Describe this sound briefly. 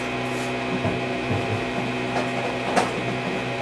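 Samsung front-loading washing machine tumbling a load on its Iron cycle.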